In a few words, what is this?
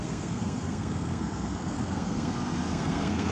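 road traffic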